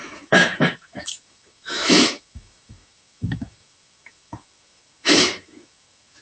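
A woman breathing hard while resting between exercises: three main loud breaths, a second and a half to three seconds apart, with a few faint knocks near the middle.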